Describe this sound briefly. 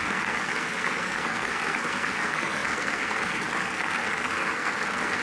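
Large congregation applauding steadily, a long unbroken ovation.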